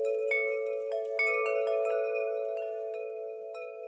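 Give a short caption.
Wind chimes striking irregular high notes that ring and decay, over a steady hum of held lower tones.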